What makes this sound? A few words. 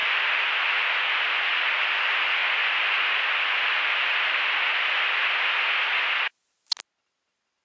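aircraft intercom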